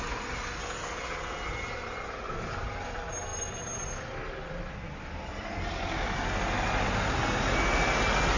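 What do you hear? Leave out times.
Golden Arrow city bus's diesel engine running close by.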